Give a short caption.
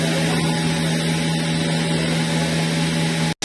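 Steady mechanical hum and hiss of milking-parlor machinery running, with a few steady low tones.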